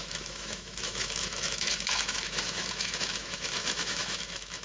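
A plastic cereal bag liner crinkling while dry flakes and clusters pour and rattle into a bowl in many small clicks, with a louder rustle about two seconds in.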